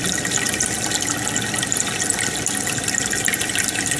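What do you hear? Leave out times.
Aquarium water bubbling and trickling from the tank's aeration: a steady fizz of many small bubble pops and splashes.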